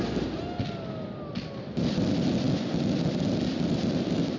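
Fireworks finale barrage: a dense, continuous rumble of overlapping shell bursts with a crackling hiss, growing louder about two seconds in.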